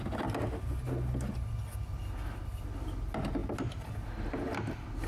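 Hard plastic clicks and rattles as a Focal door speaker is handled and seated into the plastic mount of a car door card. They come in three short clusters, about half a second in, around three and a half seconds in and a little before the end, over a steady low hum.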